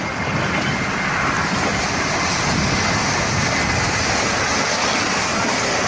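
Wind buffeting the microphone over a steady rush and splash of water from a boat under way.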